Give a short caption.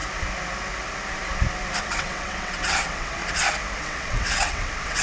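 Green papaya being shredded with a hand-held papaya shredder.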